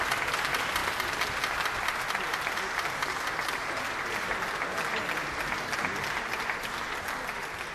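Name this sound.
audience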